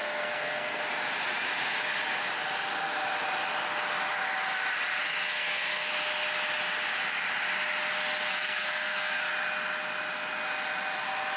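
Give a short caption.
Turbofan engines of an Embraer regional jet running with a jet whine and hiss that grows louder.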